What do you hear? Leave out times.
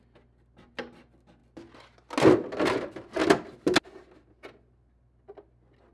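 Clear polycarbonate RC truck body being handled and worked with hand tools: irregular clicks, rubs and crackles of the thin plastic shell.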